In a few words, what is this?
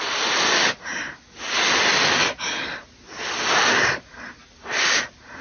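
blowing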